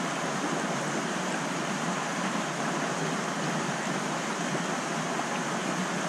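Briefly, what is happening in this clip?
Steady rushing and splashing of water from a large aquarium's filtration return pipes churning the surface.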